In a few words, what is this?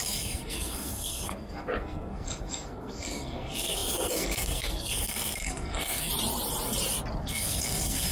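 spray can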